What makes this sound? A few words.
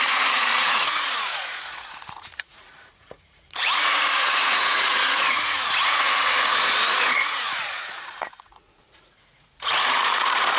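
chainsaw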